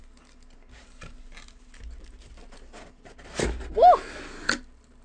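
A small cardboard gift box being opened by hand: soft scraping and rustling with small clicks, then a sharper knock about three and a half seconds in. A brief vocal exclamation follows the knock.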